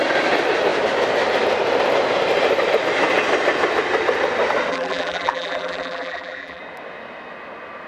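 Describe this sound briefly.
Norfolk Southern mixed freight train's cars rolling past close by: steady rumble and clatter of steel wheels on the rails, with high thin squealing tones coming and going.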